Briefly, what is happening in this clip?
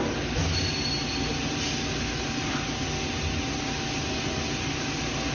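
Samsung 6TL CNC lathe running: a steady machine hum under a continuous hiss.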